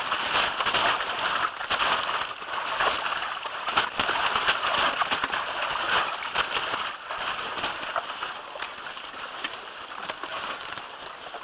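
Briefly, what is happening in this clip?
Wet mud sloshing and squelching as African forest elephants and their calves wade and wallow in a muddy pool, with many short splashes.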